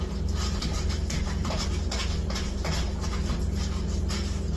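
A fork mashing chicken salad in a plastic container: irregular scrapes and clicks of the tines against the plastic, a few a second.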